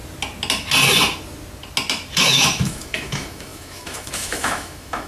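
A fine round file rasping on a key held in a vise: a few short, light strokes about a second and a half apart, the later ones fainter, taking the impression marks at pins 2, 3 and 4 down just lightly.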